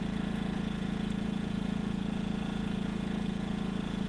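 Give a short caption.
WEN 2000-watt inverter generator's small single-cylinder four-stroke engine running steadily in eco mode under a light load. Its even hum holds one unchanging pitch and level throughout.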